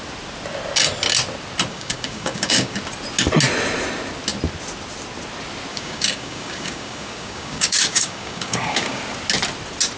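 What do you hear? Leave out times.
Irregular sharp clicks and taps of metal VEX robot parts and small hardware knocking together as they are handled and fitted by hand.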